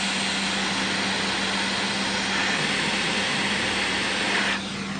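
Hot-air rework station blowing steadily on a graphics card's circuit board to desolder a shorted component: a rushing air hiss over a steady low hum. The hiss eases slightly near the end.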